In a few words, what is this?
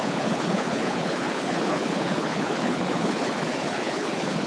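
river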